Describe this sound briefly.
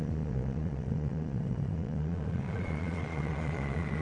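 Tama Monorail train riding along its concrete guideway on rubber tyres, with a steady low rumble and a faint motor whine.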